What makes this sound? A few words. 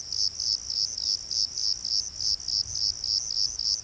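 cricket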